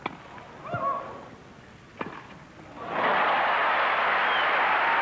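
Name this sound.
tennis crowd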